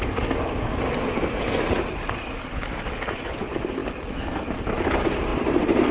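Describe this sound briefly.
Mountain bike riding fast down a rough trail: continuous tyre noise over gravel and rock, with the bike rattling and knocking, and wind rumbling on the camera microphone.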